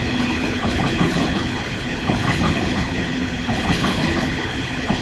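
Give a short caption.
A coal train's loaded-looking hopper wagons rolling past, a steady heavy rumble with clickety-clack of the wheels over the rail joints.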